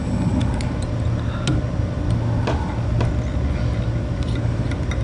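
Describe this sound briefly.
Scattered light ticks and clicks of tying thread and a bobbin being worked around a fly hook held in a vise.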